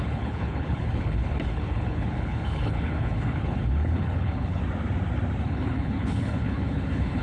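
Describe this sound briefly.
Heavy diesel engines of dump trucks and an excavator running steadily with a low rumble.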